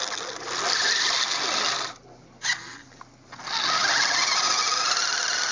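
Toy radio-controlled monster truck's electric motor and gears whining as its wheels spin on ice: the truck is stuck and cannot move. The whine rises with the throttle, drops away for about a second and a half near the middle with a single click, then rises again.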